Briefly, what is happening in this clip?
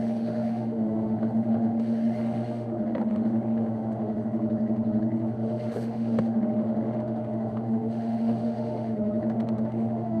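Shark upright vacuum cleaner running on carpet.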